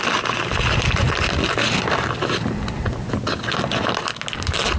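Small clear plastic bag of screws crinkling as it is handled, with many irregular little crackles.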